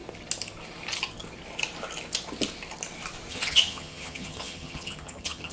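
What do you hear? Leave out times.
Close-up mouth sounds of people chewing food: soft, irregular wet clicks and smacks.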